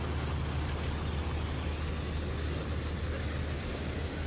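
Small motor scooter engine running close by, a steady low hum over a hiss, fading after about two seconds as it moves off.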